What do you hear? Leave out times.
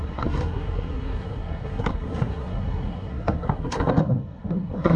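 Cargo straps being thrown and pulled over a flatbed trailer's load: scattered knocks and thumps.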